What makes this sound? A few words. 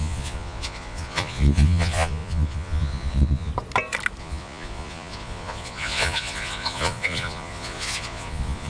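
boiling soup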